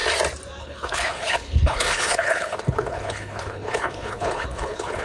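Metal spoon stirring thick chocolate batter in a mixing bowl, a series of wet scraping strokes against the bowl, with a dull knock about one and a half seconds in.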